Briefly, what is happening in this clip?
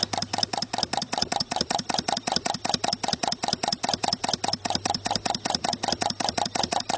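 Model two-stroke non-compression gasoline engine running with a rapid, even firing beat.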